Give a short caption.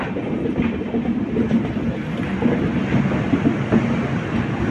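Indian Railways LHB passenger coaches rolling past close by, with a steady rumble of wheels on rail and clickety-clack over the rail joints.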